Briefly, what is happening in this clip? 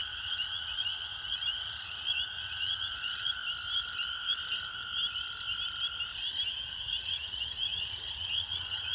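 Spring peepers calling in a dense chorus of high, rapid peeps.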